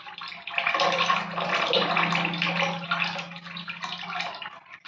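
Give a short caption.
Tap water pouring into a basin of water, splashing steadily.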